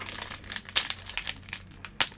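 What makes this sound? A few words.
foil wrapper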